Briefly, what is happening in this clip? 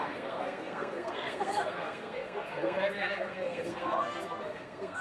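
Chatter of a packed crowd: many voices talking over one another at once, with no single voice standing out.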